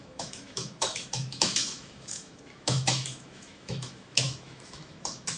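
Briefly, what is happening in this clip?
Typing on a computer keyboard.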